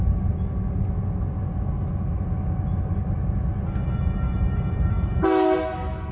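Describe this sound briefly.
TasRail TR class diesel-electric locomotives running as light engines at low speed, their low engine rumble growing as they near.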